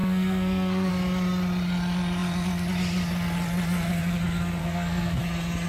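Model boat's brushed 550 electric motor running at high speed, a steady whine that holds one pitch.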